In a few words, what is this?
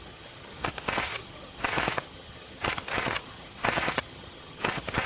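dog chewing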